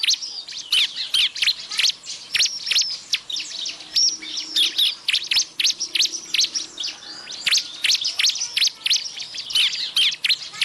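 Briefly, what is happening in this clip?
Ciblek (bar-winged prinia) calling in a dense, unbroken stream of sharp high chirps.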